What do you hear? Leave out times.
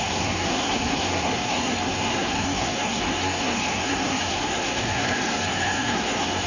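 Electric hydraulic pump of a scissor car lift running with a steady hum as it raises a car.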